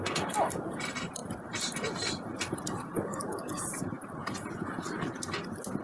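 Wood fire crackling in a brick wood-fired pizza oven: faint, irregular pops and snaps over a low hiss.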